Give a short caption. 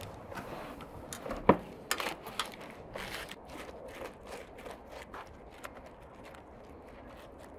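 Scattered taps and clatters of the bread being handled on its board and metal tray.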